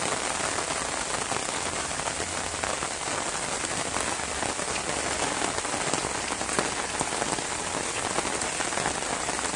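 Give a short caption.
Heavy rain pouring down steadily, an even, constant hiss of the downpour.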